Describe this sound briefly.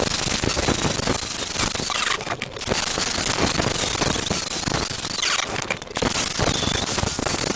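Angle grinder with an abrasive disc sanding the weathered wooden rim of an old cart wheel, a steady rough grinding noise.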